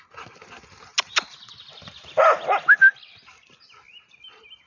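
A dog whining and yelping in short high cries around the middle, after two sharp clicks about a second in.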